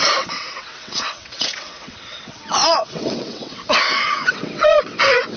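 Several short, high-pitched calls in the second half, each rising and falling in pitch, with a few knocks and rustles before them.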